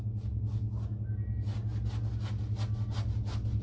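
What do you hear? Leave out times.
Shaving brush painting lather onto the scalp.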